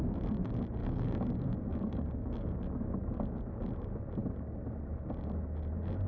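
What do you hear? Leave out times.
Ekolot Elf's landing roll on a grass strip, heard from inside the cockpit: the rumble of the wheel on the grass and airflow noise.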